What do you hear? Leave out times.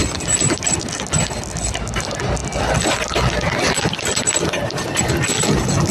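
Shopping cart rolling along a city sidewalk, its wheels and wire basket rattling steadily, under general street noise.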